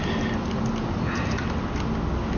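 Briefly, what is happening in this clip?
Scattered soft clicks of a computer keyboard and mouse, over a low steady hum.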